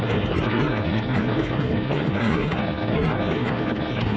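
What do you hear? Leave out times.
Steady drone of many Van's RV light propeller planes flying overhead together in a mass formation, their engines and propellers blending into one continuous low drone.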